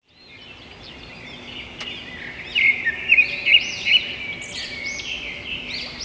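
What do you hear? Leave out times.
Small birds chirping and twittering in clusters of quick, high notes.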